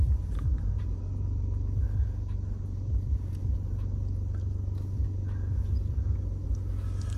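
Low, steady rumble of a MINI car being driven, heard from inside the cabin.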